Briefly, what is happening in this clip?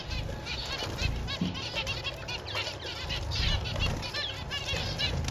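Several white zebra finches calling with many short, repeated chirps that overlap one another, mixed with the flutter of wings as birds hop and fly about.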